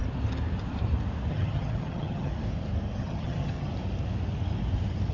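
Steady low rumble of road traffic, with no speech.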